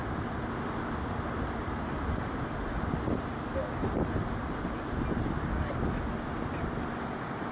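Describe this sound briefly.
Steady low rumble of an idling vehicle engine with a faint steady hum and a couple of light knocks.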